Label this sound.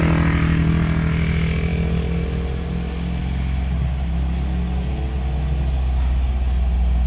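truck engine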